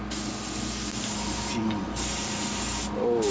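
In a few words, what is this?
airbrush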